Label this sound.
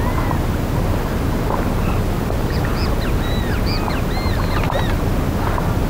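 bird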